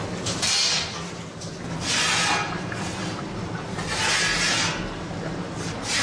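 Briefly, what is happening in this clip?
Perforated metal lid of a tandoor oven scraping and knocking on the oven's steel rim in several short swishes, each falling in pitch, over a steady low hum.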